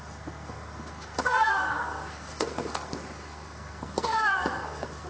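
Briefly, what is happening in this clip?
Tennis rally.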